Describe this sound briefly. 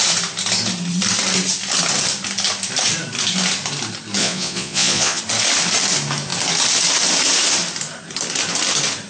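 Young children babbling and vocalizing without clear words, over a run of light clicks and rustles.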